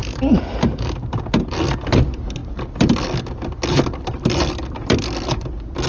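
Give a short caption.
Ratchet wrench with a 12 mm socket clicking, and metal tapping, at irregular intervals over a low steady hum, while a steering column mounting bolt is undone under a car's dashboard.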